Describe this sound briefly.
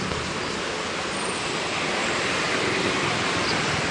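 Street traffic.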